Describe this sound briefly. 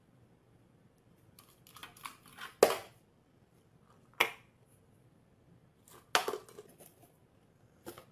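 A handful of short scratches and taps at irregular gaps, of cardboard being handled and pawed at by a dog, with near silence between them.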